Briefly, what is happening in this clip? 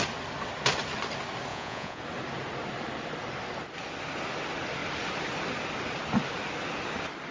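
Steady rush of a fast-flowing forest stream.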